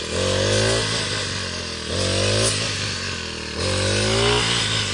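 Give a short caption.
Backpack brush cutter's small engine running hard while mowing wheat.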